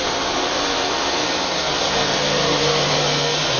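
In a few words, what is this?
sheet metal nibbler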